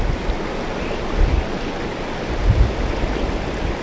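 Outdoor wind in a snowfall: a steady rushing noise with gusts buffeting the microphone about one and a half and nearly three seconds in.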